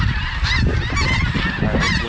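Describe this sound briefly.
Snow geese calling: a dense chorus of many short, high, overlapping honks from a flock, over a low wind rumble on the microphone.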